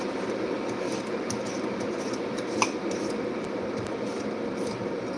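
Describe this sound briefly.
A potato being peeled with a hand-held vegetable peeler: short, irregular scraping strokes and light clicks, over a steady rushing background noise.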